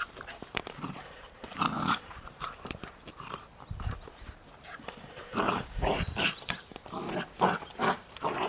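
A puppy making short play vocalisations in several bunched bursts while it tussles with a football, with a few sharp clicks in between.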